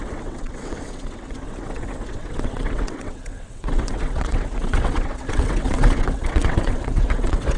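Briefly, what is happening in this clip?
Mountain bike descending a dirt singletrack: tyres rolling and crunching over dirt with the bike rattling and clicking, and wind rumbling on the microphone.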